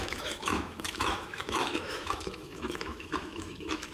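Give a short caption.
Close-miked eating of crispy fried chicken and battered fried squid: crunching of the fried batter, wet chewing and lip smacks, and chicken being torn apart by hand.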